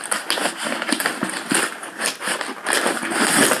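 Hands rummaging in a backpack, papers rustling and crinkling as homework sheets are pulled out, in an irregular run of scrapes and small clicks.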